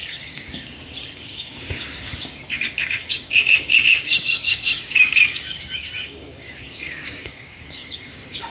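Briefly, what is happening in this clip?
A small songbird singing in several separate phrases of quick repeated notes, with quieter gaps between them.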